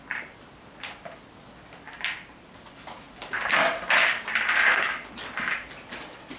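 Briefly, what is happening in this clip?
Horse treat ball rattling with the feed pellets inside as a horse noses it and rolls it across rubber stable mats.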